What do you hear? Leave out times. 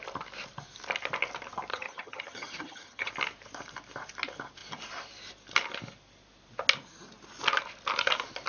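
Dog eating dry kibble from a plastic slow-feeder bowl: irregular crunching and chewing, with kibble rattling and clicking against the plastic as the dog noses it out from between the bowl's raised pegs.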